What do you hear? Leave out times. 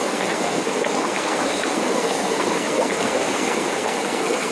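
Volcanic hot springs and fumaroles.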